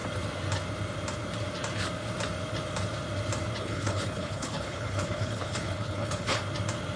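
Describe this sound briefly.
Steady background hum with scattered light clicks and taps of small steel parts being handled and slid together.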